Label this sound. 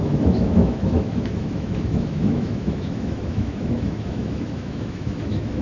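thunderstorm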